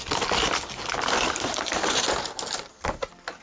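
Plastic and cardboard toy packaging being handled: a dense crackling and clattering, with a sharp click about three seconds in.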